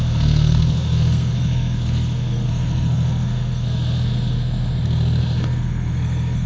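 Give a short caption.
John Deere four-wheel-drive tractor's diesel engine running steadily under load as it drives a 6.5-foot, 72-blade rotavator through flooded mud. The sound fades gradually as the tractor moves away.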